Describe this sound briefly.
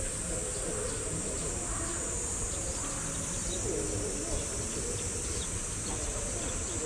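Steady high-pitched drone of insects in summer vegetation, over a constant low rumble.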